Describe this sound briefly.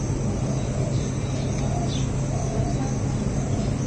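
Outdoor ambience of insects trilling steadily.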